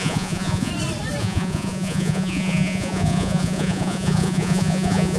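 Outdoor background of distant, indistinct human voices over a steady low hum, with a few short high chirps.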